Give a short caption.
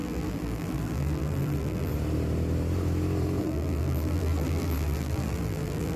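ATV (quad bike) engines running as the machines ride through a shallow river.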